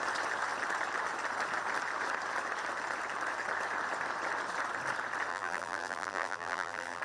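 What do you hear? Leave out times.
A few scattered camera shutter clicks.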